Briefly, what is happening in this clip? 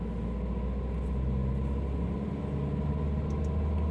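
Car on the move: steady low engine and road rumble with a faint hum.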